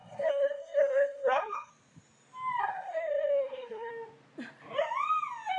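Siberian husky howling: long drawn howls that slide down in pitch, the last one rising and then falling.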